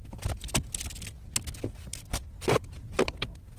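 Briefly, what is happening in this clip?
Hand ratchet clicking and metal clinking and scraping as rear differential cover bolts are loosened, in irregular runs of sharp ticks.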